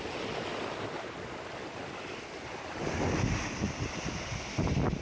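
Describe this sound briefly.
Sea surf washing over black volcanic shore rocks, a continuous rushing wash. Wind buffets the microphone.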